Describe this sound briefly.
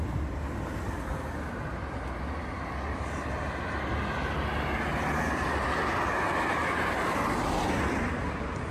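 Outdoor ambience with a steady low rumble.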